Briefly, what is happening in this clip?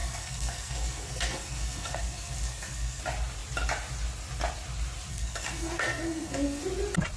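Thick ground masala paste being scraped and tapped out of a steel mixer-grinder jar into an aluminium kadai: irregular clinks and knocks of spoon and jar.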